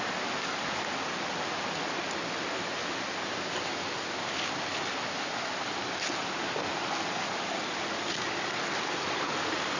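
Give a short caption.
Steady rush of flowing water from a nearby mountain stream.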